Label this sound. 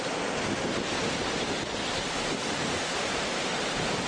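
wind and rain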